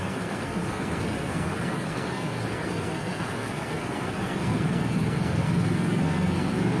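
Heavy rain falling steadily as a dense hiss, with a low rumble coming in about halfway through.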